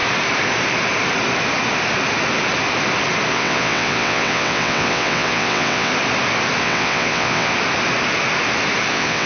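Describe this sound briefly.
Heavy rain pouring down in a loud, steady, unbroken hiss.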